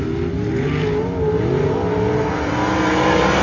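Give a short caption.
Dirt-track modified's V8 engine heard from inside the car, its pitch rising and falling as the throttle goes on and off through the corners.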